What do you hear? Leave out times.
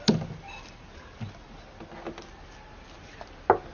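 Dishes and a knife knocking on a wooden table as they are handled.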